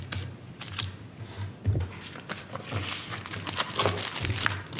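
Thin cellophane packets crinkling and rustling as they are handled, with irregular crackles that grow busier about halfway through.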